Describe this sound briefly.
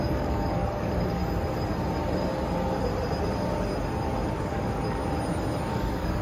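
Inline flexographic printing press running: a steady mechanical noise with a few faint, even whining tones over it.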